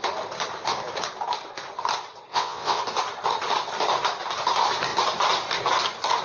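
Shod horses' hooves clopping on a paved street as the horses are ridden at a walk: irregular, overlapping hoof strikes with a short lull about two seconds in.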